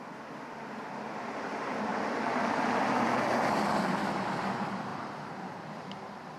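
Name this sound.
car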